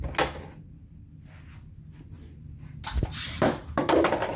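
A ping pong ball dropping into a cardboard box lined with paper cupcake liners, landing with a quick run of light knocks and bounces near the end. A single sharp click about half a second in.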